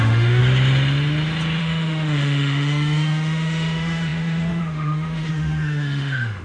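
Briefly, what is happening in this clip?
Cummins turbo-diesel in a Dodge Ram, heard from inside the cab, pulling hard under full throttle.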